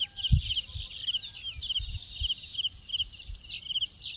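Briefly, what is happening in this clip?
Insects chirping outdoors: a steady, rhythmic pulsing chirp over a continuous high-pitched whine.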